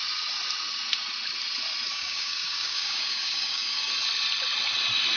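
Steady underwater hiss picked up by a submerged camera, with a faint low hum and a single sharp click about a second in.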